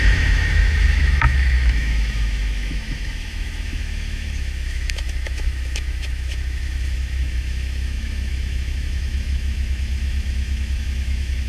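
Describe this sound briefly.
Snowmobile engine running under way, with low rumble and buffeting on the microphone and a whining tone that rises for a while.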